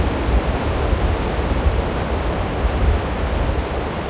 4th Aug 2022 - New Brighton beach on a Windy Day at Flood Tide
The sound of waves on a flat beach during flood tide on a windy day.
Recorded at New Brighton beach in the Mersey Estuary on the Wirral peninsular.
Long waves can be heard sweeping across flat sand towards my position with distant larger waves breaking on a sandbank further out. The tide is coming in, and by the end of the recording the water is a few inches deep around me. There was a strong breeze whipping up the waves in the estuary, but the zoom dead cat seems to do a good job of minimising the wind noise.
Recording Date - 2022/08/04 - @12:50
recording equipment - Zoom H6 (40% gain)>XYH6 mic (120°) + Zoom dead cat wind screen
Weather - sunny 16°C - North-Westerly wind (strong breeze)
Post processing
Low cut - 72 Hz (12 db)
High Shelf - 1800 hz - 3 db
Normalised to -3 dbfs
Fade in/out (3 secs)
Beach, Estuary, Flood, H6, Liverpool, Mersey, Ocean, Sea, Tide, Water, Waves, Wind, Windy, XY